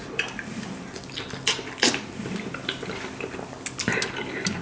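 Close-miked wet mouth sounds of eating king crab meat coated in cheesy Alfredo sauce: irregular sticky clicks, smacks and slurps, the sharpest about two seconds and four seconds in.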